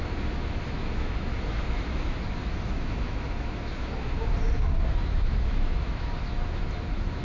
宜蘭市和睦里, Yilan City - Trains traveling through
Traffic Sound, Trains traveling through, under the railway track
Sony PCM D50+ Soundman OKM II
Yilan City, Yilan County, Taiwan, 22 July 2014, 14:35